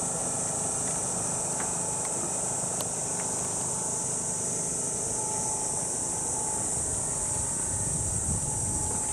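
Steady, high-pitched drone of a summer cicada chorus, unbroken throughout.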